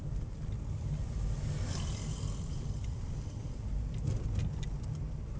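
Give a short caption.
A car's engine and road noise heard from inside the cabin while driving: a steady low rumble.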